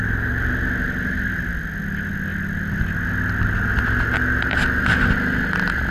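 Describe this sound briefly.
A 1962 Corvette's 327 V8 running under way with the top down.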